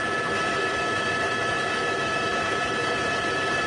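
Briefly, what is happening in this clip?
Steady aircraft engine drone with several high, steady whining tones, heard from on board the aircraft.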